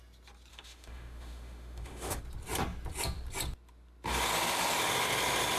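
Clicks and knocks of a sanding belt and belt-guide attachment being fitted onto a Work Sharp Ken Onion Elite knife sharpener, then about three and a half seconds in its electric motor switches on suddenly and the fine abrasive belt runs steadily.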